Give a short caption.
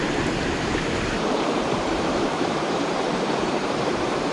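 Shallow creek water running steadily over a rocky bed.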